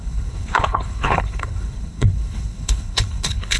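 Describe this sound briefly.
Sharp knocks and clinks of a small hammer striking flat slate-like stones to trim them.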